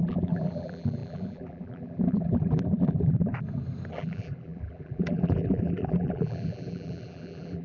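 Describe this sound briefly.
Scuba diver breathing through a regulator underwater.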